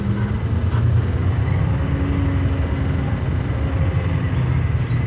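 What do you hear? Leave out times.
Steady low rumble of a city bus's engine and running gear, heard from inside the passenger cabin.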